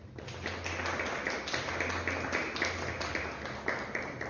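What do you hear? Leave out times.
A small audience clapping in a classroom.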